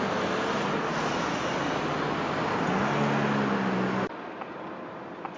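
Road traffic noise from cars driving close by, with a vehicle engine's hum coming in about three seconds in. The sound cuts off abruptly about four seconds in, leaving a quieter street background with a few faint ticks.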